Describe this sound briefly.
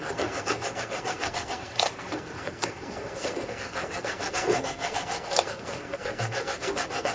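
Knife blade carving a groove into a round fishing float: a continuous rasping scrape, thick with small clicks, with a few sharper snaps scattered through.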